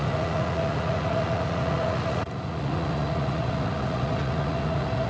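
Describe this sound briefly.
Patriot air-defence battery's power generators running.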